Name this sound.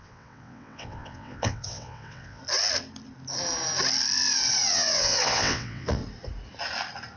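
drill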